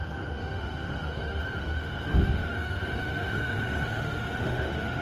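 JR East E217 series electric train starting to pull away, with a steady whine from its electrical equipment that grows a little louder. A single low thump comes about two seconds in.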